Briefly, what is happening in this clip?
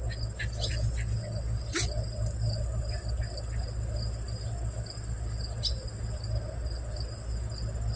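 Steady chorus of insects in the evening, a pulsing high-pitched trill that keeps on without a break, over a low steady rumble.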